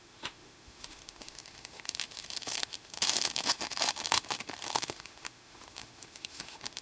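Wrapper of a hockey card pack being torn open and crinkled by hand: a run of crackles that grows to its loudest about three to four and a half seconds in, then thins out.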